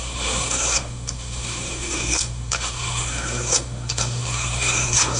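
Edge of a flat flex cable drawn across 400-grit sandpaper: faint short scratching strokes, about nine in all, coming in pairs about every second and a half, smoothing a lip off the cable's edge.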